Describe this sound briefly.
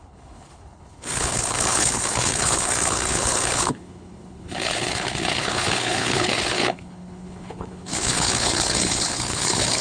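Stick welding on a steel beam with a Lincoln AC-225 arc welder: the arc hissing steadily over a low hum.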